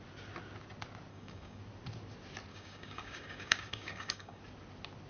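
Sticker sheets being handled at a desk: light, scattered clicks and paper rustles, the two sharpest about three and a half and four seconds in.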